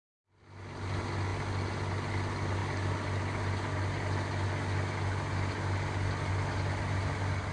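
Boat engine running steadily under way, a strong low drone with the rush of water underneath; it fades in about half a second in and fades out near the end.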